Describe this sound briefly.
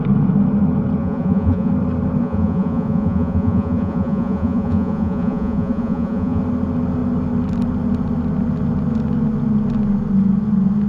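Towboat engine running steadily under way, pulling a wakeboarder, with water churning in the wake.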